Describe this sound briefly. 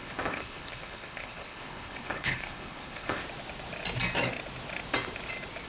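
Brass parts of an Optimus 415 paraffin blowtorch being handled during reassembly: scattered clicks and light metal clinks.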